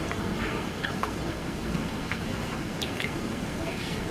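A person quietly chewing a gummy candy, with a few faint, soft mouth clicks now and then.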